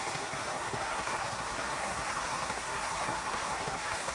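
East Midlands Railway Class 360 electric multiple unit passing through the station at speed: a loud, steady rush of wheel and rail noise that begins to die away near the end as the last coaches go by.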